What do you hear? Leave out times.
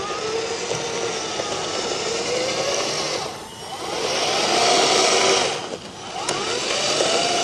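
Radio-controlled Liebherr 634 crawler loader model driving and pushing sand, its motors whining up and down in pitch over and over as it speeds up and slows down, with a hiss over the whine.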